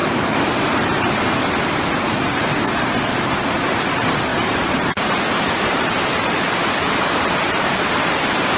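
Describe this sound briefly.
Mountain river rushing over rocks in white-water rapids: a steady, even rush of water.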